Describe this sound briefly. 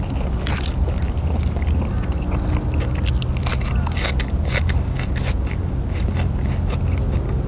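A person chewing and biting food close to the microphone, with occasional crunches and sharp clicks scattered throughout, over a steady low hum.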